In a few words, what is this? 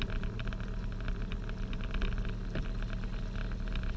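boat engine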